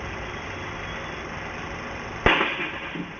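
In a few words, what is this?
cannon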